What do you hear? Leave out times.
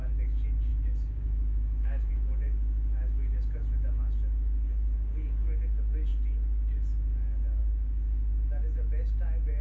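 Steady low drone of a pilot boat's engine, heard inside its wheelhouse, with men's voices talking over it.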